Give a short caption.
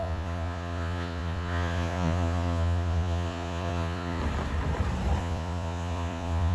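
Cars driving slowly over a railway level crossing, their engines and tyres making a low steady rumble.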